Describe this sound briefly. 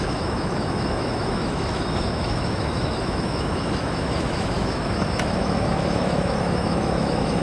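Insects chirping steadily in a high, pulsing band over a constant rumble of city traffic.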